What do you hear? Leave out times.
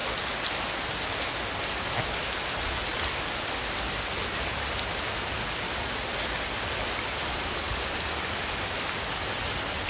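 Shower running in a tiled shower stall.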